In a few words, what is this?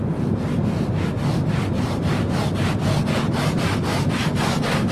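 scrubbing brush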